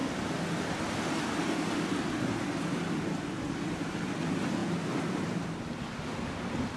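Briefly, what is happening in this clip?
Wind and waves mixed with the low drone of boat engines running through rough water. The wash swells.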